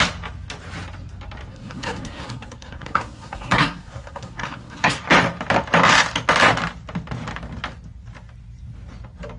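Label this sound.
plastic handling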